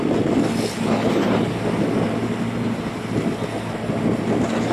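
Motorbike engine running at a steady cruising speed under wind rushing over an action camera's microphone. Another vehicle passes close by near the end.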